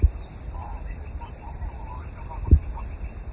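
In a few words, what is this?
chicken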